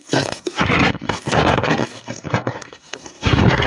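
Handling noise close to a phone's microphone: a string of rustles, scrapes and knocks as a hand repositions the phone, loudest in two clusters, the second near the end.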